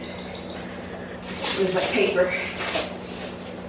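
A woman's voice, briefly, from about one and a half seconds in until about three seconds, over a steady low hum.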